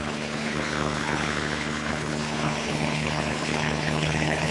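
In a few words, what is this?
tractor engine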